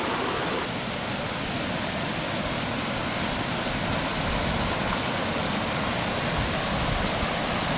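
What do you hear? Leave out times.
Small mountain stream pouring over rocks in a little cascade: a steady rush of water.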